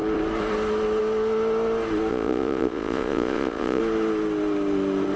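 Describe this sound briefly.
BMW S1000XR motorcycle's inline-four engine running under way, its pitch rising and falling with the throttle and jumping abruptly a few times.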